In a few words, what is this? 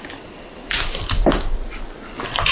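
broom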